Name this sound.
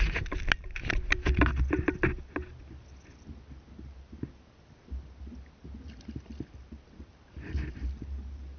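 kayak splashing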